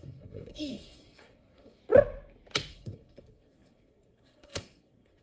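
One brief, loud, bark-like call about one and a half seconds in, the loudest sound here, among a few sharp clicks and taps.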